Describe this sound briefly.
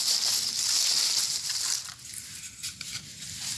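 A pointed digging tool scraping and crunching through dry, clumpy soil while a sweet potato is dug out.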